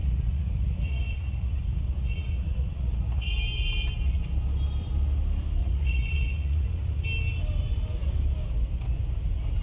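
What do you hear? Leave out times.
Loud steady low roar of a street stall's gas burner under a large frying pan, with several short high-pitched toots over it.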